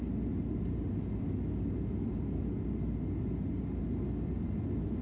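Loud space heater running steadily, a constant low rushing noise.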